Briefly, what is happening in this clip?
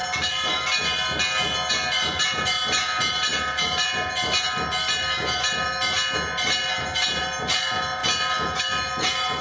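Temple bells rung rapidly and without pause, their ringing overlapping in a dense clangour.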